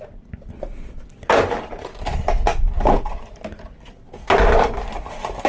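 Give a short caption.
Foil booster packs and their clear plastic tray being handled and pulled from a card box: light crinkling and rustling.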